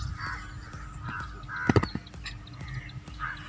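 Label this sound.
crow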